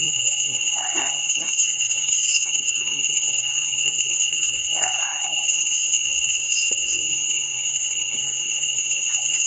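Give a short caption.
Night insects calling steadily in a continuous high shrill at two pitches. Faint short chirps and occasional soft clicks and rustles sound over it.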